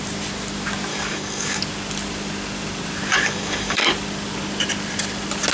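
Cardstock being handled and folded by hand: a few short rustles and light taps, the sharpest one about four seconds in, with a faint steady hum underneath.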